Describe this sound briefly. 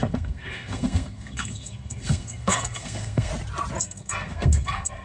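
Great Pyrenees dog clambering about inside a minivan: rustling and knocks against the seats.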